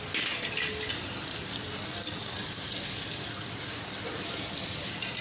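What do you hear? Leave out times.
A stream of water splashing steadily onto a heap of freshly blackened steel pistol magazines on a tiled floor, rinsing off the hot caustic bluing solution.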